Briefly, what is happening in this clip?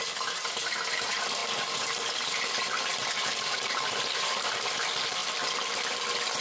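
Pork ribs frying in hot oil in a stainless-steel pressure cooker pot.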